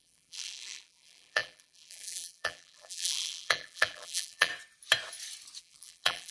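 Soaked rice being scraped by hand off a plate into a steel mixer-grinder jar: grains sliding and pouring in, with repeated sharp clinks of the plate knocking against the jar.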